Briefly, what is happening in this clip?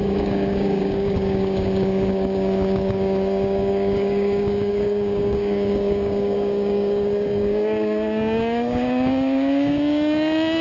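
Sport motorcycle engine at high revs, recorded by an onboard camera.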